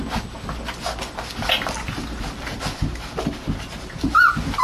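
Young puppies scrambling about, soft scattered taps and rustles, with a brief high puppy squeak, then a second shorter one, near the end.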